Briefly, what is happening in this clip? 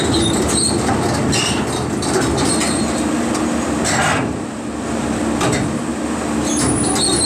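Caterpillar 320D excavator's diesel engine running steadily under load, with metal clanks and rattles at intervals as the machine shifts on the steel trailer deck.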